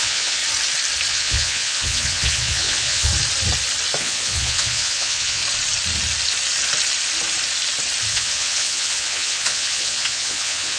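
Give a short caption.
Lamb chops frying with a steady sizzle.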